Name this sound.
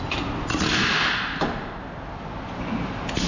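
impact wrench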